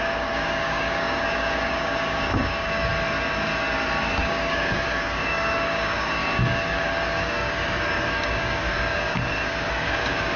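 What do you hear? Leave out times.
Electric oil extractor pump running steadily, sucking engine oil out of a Yamaha VX Cruiser HO personal watercraft through a tube. A few light knocks of cardboard packaging and an oil filter carton being handled sound over it.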